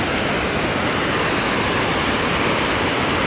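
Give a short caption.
River water rushing over rocky rapids: a steady, even hiss with no breaks.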